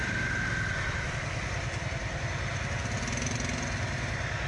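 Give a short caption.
Quad bike (ATV) engine running while ridden off-road. Its pitch rises and falls again and again as the throttle is opened and closed.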